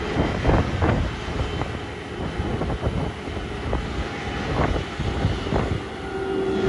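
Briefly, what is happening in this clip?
Automated side-loading garbage truck compacting a load of bottles and cardboard in its hopper. The engine revs and the hydraulic pump whines in three long cycles. Scattered clanks and knocks of the load run through it.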